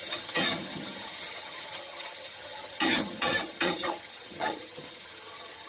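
Crushed garlic and green chillies sizzling steadily in hot mustard oil in a metal kadai, while a metal spatula scrapes and clinks against the pan as it is stirred. The scrapes come once about half a second in and then in a quick run of strokes between two and a half and four and a half seconds in.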